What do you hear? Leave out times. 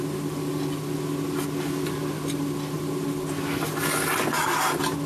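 Hands moving and handling a copper-plated tube-circuit chassis on a cardboard-covered bench.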